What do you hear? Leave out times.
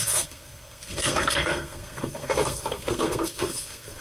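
Handling noise from a phone being passed and moved about: rubbing, scattered clicks and knocks.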